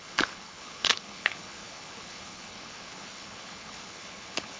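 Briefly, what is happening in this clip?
Rocks clacking sharply as they are set down on other stones and gravel.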